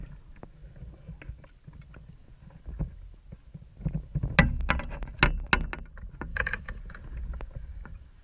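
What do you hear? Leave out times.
Irregular knocks, clicks and rattles in a plastic kayak as a small smallmouth bass is reeled in and landed, with rod, tackle and fish bumping the hull.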